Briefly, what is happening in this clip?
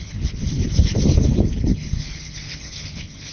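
A brush scrubbing carbon and oil deposits off a diesel engine piston in quick, rhythmic strokes, the bristles rasping on the piston.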